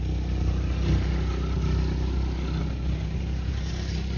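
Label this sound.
vehicle engine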